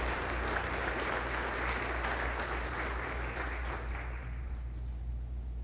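A small seated audience applauding in a gymnasium. The clapping dies away about four seconds in.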